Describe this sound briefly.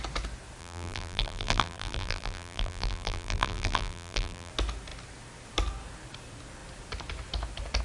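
Computer keyboard being typed on in short irregular runs of keystrokes with pauses between them.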